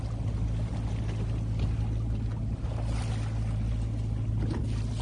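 A boat's engine runs at a steady pitch with a constant low hum, under a wash of wind and water noise. There are brief rises of hiss about halfway through.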